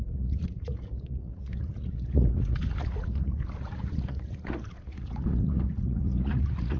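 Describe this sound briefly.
Choppy water slapping against a small wooden boat's hull, with wind buffeting the microphone and scattered sharp knocks.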